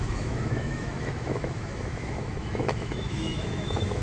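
Steady low background rumble, with soft knocks and rustles as hands toss raw potato sticks in flour in a plastic tray; one sharper knock comes about three seconds in.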